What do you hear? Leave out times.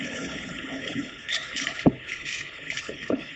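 Steady outdoor background noise on a small microphone.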